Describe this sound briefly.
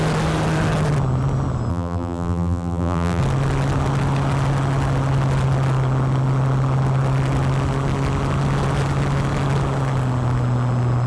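RC model plane's motor and propeller heard from an onboard camera in flight: a steady low drone whose pitch drops, rises and drops again with throttle, over rushing wind.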